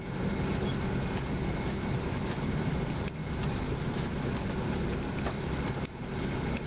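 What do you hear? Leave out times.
Hyundai Universe coach's engine and road noise heard from inside the cabin, a steady low rumble while the bus moves slowly in traffic.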